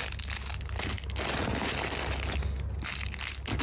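Clear plastic bags crinkling as bagged squishy toys are picked up and rummaged through, with a short lull about two and a half seconds in.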